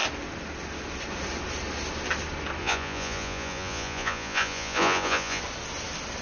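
A few scattered light clicks as a flat iron's plates close and open on sections of hair, with a small cluster about four and a half seconds in, over a faint steady low hum.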